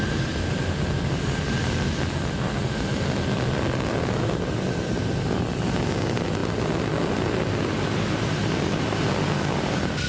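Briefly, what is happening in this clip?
Relativity Space Terran 1 first stage climbing under the thrust of its nine Aeon 1 methane-oxygen engines: a steady, dense rocket-engine rumble, heaviest in the low end.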